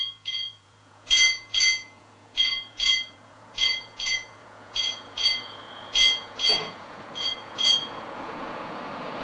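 A high ringing signal sounding in short double tones, about seven pairs at a steady pace, one tone held longer midway. A rising rumble of an approaching vehicle builds over the last couple of seconds.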